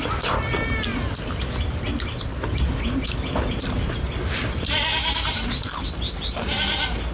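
An animal bleating: a long wavering call of about a second and a half starting about five seconds in, with a shorter call near the start. Small clicks of hands and food on metal plates are heard throughout.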